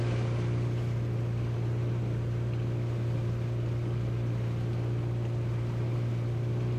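Boat engine running steadily at one constant pitch as the outrigger boat cruises, with water rushing past the hull.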